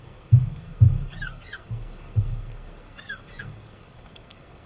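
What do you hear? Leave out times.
Young crimson rosella pecking seed from a bowl right at the microphone, its beak knocking in irregular clusters of dull low thumps.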